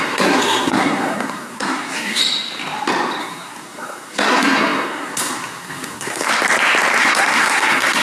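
Tennis racket striking the ball on a serve, a sharp crack with a reverberant tail in a large indoor hall. A string of further ball knocks and bounces follows, with a second hard hit, the volley, about four seconds in. Near the end come denser voices and lighter knocks.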